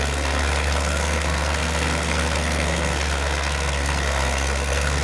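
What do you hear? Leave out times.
Diesel engine of a 1955 Caterpillar No.6 Traxcavator crawler loader running steadily under load as it pushes earth with its bucket.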